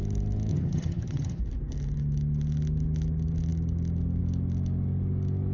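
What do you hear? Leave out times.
Proton Saga's four-cylinder engine running under way, heard from inside the cabin over road and tyre noise.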